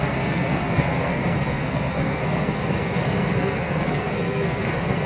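Steady drone of a diesel truck's engine and tyre noise, heard from inside the cab while driving along a highway.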